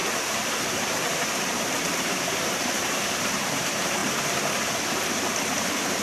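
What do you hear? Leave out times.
Mountain stream water running steadily over rocks.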